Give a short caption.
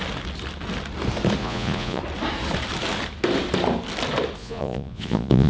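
Plastic wrapping crinkling and rustling against a cardboard box as a boxed unit is lifted out of its carton, with cardboard flaps scraping and a few thumps along the way.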